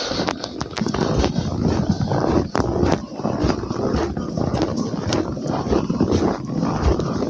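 Footsteps crunching through fresh snow, with irregular crunches and small knocks.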